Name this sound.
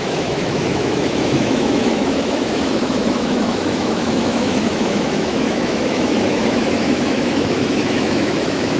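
waterfall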